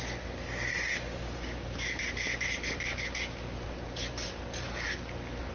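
Felt-tip marker scribbling on paper while colouring in a shape: a string of short scratchy strokes that come quickest about one and a half seconds in, over a faint steady low hum.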